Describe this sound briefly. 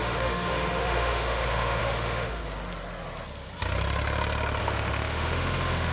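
Sonalika 42 DI tractor's diesel engine pulling a fully loaded sugarcane trolley.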